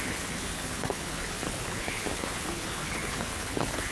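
Steady rain falling on foliage, with scattered sharp drop strikes, the loudest about a second in and near the end.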